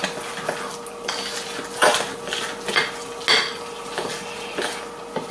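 Metal fork stirring muffin batter in a glass bowl, scraping and clinking against the glass, with three sharper clinks about two, three and three and a half seconds in.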